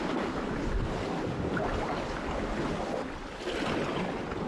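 Sea kayak paddling in calm sea water: the paddle blades dip and splash now and then over steady water sloshing, with some wind noise on the microphone.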